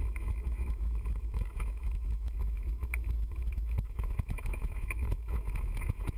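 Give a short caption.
Mountain bike riding fast down a dirt and gravel trail, heard from a camera mounted on the bike. Wind rumbles on the microphone throughout, with frequent clicks and rattles as the bike goes over bumps.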